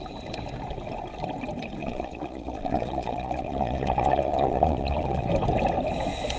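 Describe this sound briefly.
Scuba diver breathing through a regulator underwater: brief hisses on the inhales and rushing, bubbling swells as exhaled air escapes, several breaths in turn.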